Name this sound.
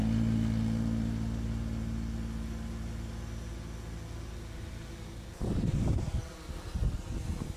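car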